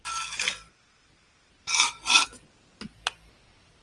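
Sips from a drinking tumbler: three short, noisy slurping sips in the first two and a half seconds, then two small clicks about three seconds in.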